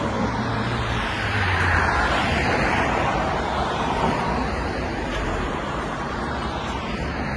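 Road traffic: a car passing, its sound swelling about one and a half seconds in and then fading into steady traffic noise.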